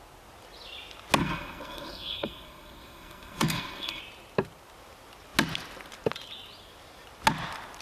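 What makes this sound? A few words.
knife batoning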